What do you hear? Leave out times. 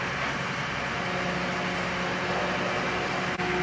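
Fire engine's diesel engine running steadily, with a low pulsing throb and a steady hum.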